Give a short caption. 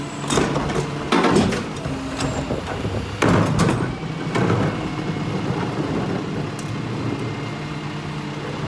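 Rear-loader garbage truck.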